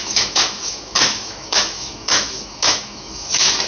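A deck of tarot cards being shuffled by hand, with a soft swish of cards sliding against each other about twice a second.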